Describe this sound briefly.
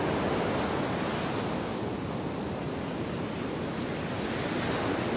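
Storm waves breaking on a pebble beach.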